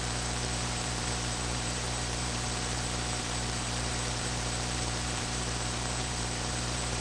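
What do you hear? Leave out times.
Steady hiss with a low electrical hum running under it, unchanging throughout: background noise of the recording setup, with no other sound.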